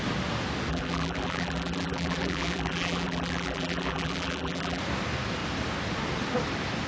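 Steady outdoor background hiss, with one short click about two-thirds of the way through.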